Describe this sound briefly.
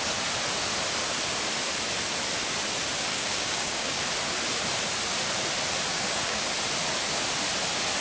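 Connestee Falls waterfall: a steady, unbroken rushing hiss of falling water.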